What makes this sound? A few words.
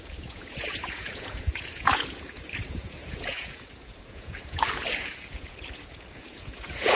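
waves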